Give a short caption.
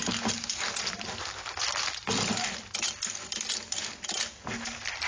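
Spaghetti being tossed with tongs in a frying pan of clams: irregular clicks and clatters of clam shells and tongs against each other and the pan, over the soft bubbling of the simmering cooking liquid.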